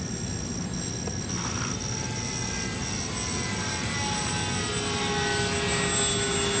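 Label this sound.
model airplane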